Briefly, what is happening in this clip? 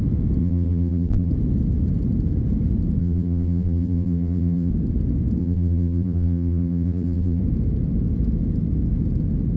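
Boeing 737 airliner's jet engines and rolling airframe heard from inside the cabin over the wing: a steady, loud low rumble as the plane moves along the runway.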